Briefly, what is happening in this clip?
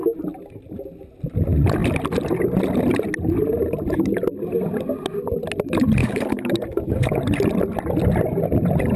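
Scuba regulator exhaust bubbles gurgling loudly underwater as a diver breathes out, in long stretches broken by a few short pauses between breaths.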